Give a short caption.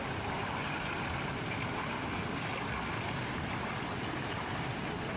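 Steady rush of flowing river water from the falls.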